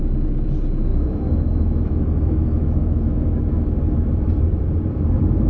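Articulated city tram running past on street track, a steady low rumble.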